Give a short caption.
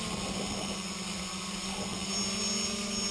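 Motors and propellers of an FPV tricopter in flight, heard close up with wind rush.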